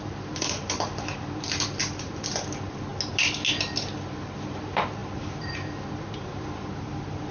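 Eggs being cracked and separated by hand: faint, scattered clicks and crackles of eggshell, with one sharper tap about four and a half seconds in.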